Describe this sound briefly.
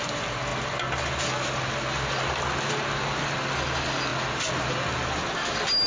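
Fishing boat's machinery running under a steady hiss.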